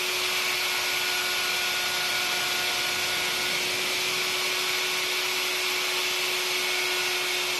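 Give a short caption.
Electric plunge router running steadily at high speed, its bit cutting into a wooden panel: a constant motor whine with a hiss of cutting over it.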